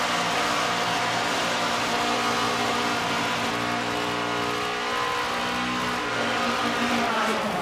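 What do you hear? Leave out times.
Race car's engine held at high, fairly steady revs through a tyre-smoking burnout, with the noise of spinning tyres under it.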